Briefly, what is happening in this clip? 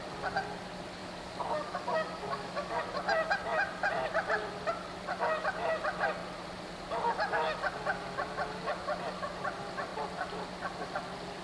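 Canada geese honking in bouts of rapid, repeated calls.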